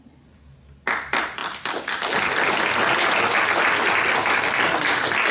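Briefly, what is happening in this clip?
Audience applauding.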